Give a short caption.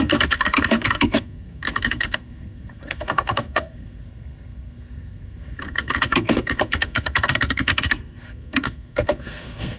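Typing on the Freewrite 3rd-generation smart typewriter's mechanical keyboard.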